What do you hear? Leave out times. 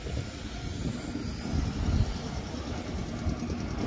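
Kintetsu electric train running along the track, with a steady wheel-on-rail rumble.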